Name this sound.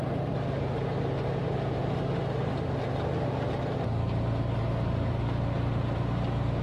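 tractor engine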